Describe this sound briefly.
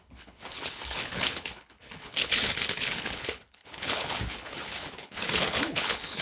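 Brown kraft wrapping paper being pulled open and unfolded by hands, crinkling and rustling in irregular crackles.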